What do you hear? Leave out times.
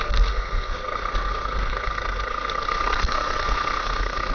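Go-kart engine running at speed, heard from the driver's seat, its pitch rising and falling a little through the corners, over a heavy low rumble of wind and chassis vibration.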